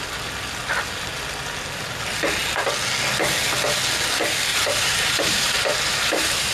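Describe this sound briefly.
Okra and dried prawns sizzling in a frying pan, with a few scattered knocks.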